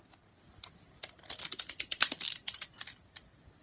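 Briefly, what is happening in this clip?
Plastic toy gun being handled, its mechanism giving scattered small clicks.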